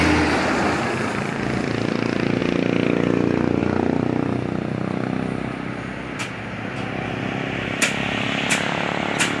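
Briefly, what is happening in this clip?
Big buses and trucks driving past.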